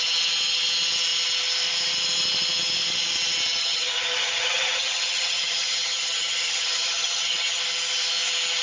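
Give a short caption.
A 4-inch angle grinder running steadily, its disc grinding along the cutting edge of a steel lawn mower blade to sharpen it: a constant high whine over a harsh grinding hiss.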